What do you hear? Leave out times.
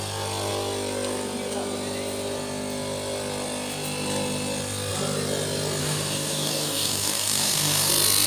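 Steady electric machine hum.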